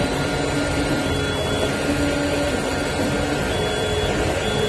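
3D printers running: stepper motors sounding short steady notes that step from one pitch to another every second or so, over a steady low hum.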